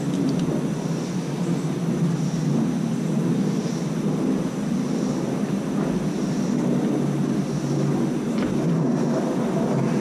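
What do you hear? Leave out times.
Screwdriver working on the metal brackets of a Mercury outboard powerhead.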